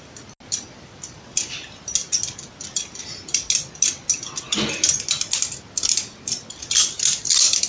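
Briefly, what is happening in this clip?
Balisong (butterfly knife) being flipped by hand: its handles and blade rattle and click against each other in quick, irregular runs.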